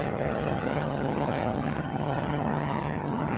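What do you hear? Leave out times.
Formation of ten Aermacchi MB-339 jet trainers, each powered by a single Rolls-Royce Viper turbojet, flying toward the listener.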